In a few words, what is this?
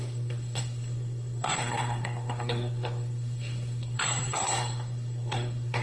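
socket wrench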